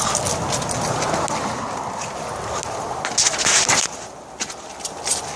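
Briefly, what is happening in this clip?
Footsteps on a sandy canyon floor.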